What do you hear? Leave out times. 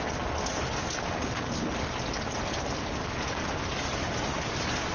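Heavy rain falling steadily: a dense, even hiss of drops with scattered sharper drop hits.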